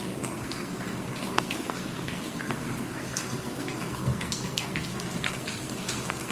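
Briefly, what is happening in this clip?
Two cats licking a Churu paste treat from raised bowls: faint, irregular wet licking and smacking clicks.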